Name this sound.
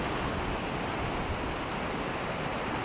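rain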